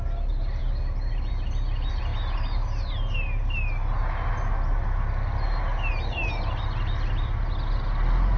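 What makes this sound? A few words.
songbird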